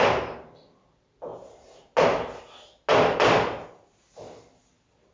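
Chalk writing on a blackboard: about six separate strokes, each a sharp tap of the chalk against the board that fades over about half a second.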